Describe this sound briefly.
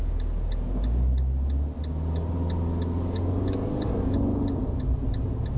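Car's indicator ticking steadily while the engine pulls away from standstill, its note rising as the car gathers speed.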